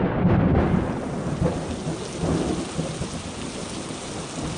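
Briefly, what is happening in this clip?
Thunderstorm.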